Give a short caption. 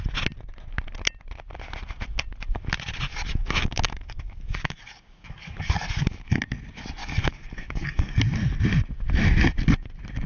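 Close handling noise on the camera: rustling, scraping and tapping as it rubs against skin, clothing and hammock nylon, with rumbling bumps.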